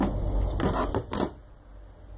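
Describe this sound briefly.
Hands handling small parts and packaging on a workbench.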